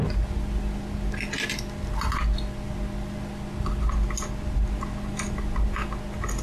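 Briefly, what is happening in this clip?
Light, irregular clicks and taps of small phone parts being handled and pressed back into place as an opened smartphone is reassembled.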